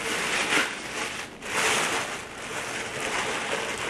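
Tissue paper rustling and crinkling as sheets are pulled open and lifted out of a box, in uneven swells.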